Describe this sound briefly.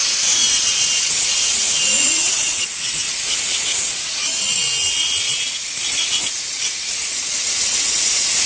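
Handheld angle grinder running with a polishing pad pressed against the edge of a granite slab, the pad grinding and rubbing along the stone. The noise is steady and loud, with a pitch that sweeps up and down now and then.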